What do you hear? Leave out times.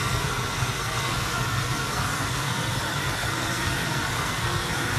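Steady rush of airflow in the cockpit of an Arcus M glider in flight, with a faint variometer tone slowly rising and falling in pitch as the glider meets lift and sink.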